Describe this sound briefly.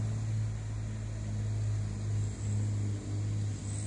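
Diesel engines of heavily loaded sugarcane trucks pulling slowly uphill: a steady low drone that fades gradually as the trucks move away.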